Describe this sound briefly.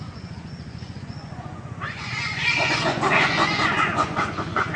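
Cats yowling and caterwauling.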